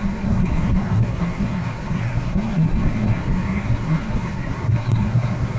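Steady low hum with an uneven throbbing under it: background noise on the recording.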